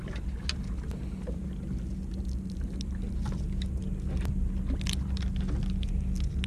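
Fishing boat's engine running steadily with a low hum, with scattered light clicks and rattles from the octopus jig rig being handled.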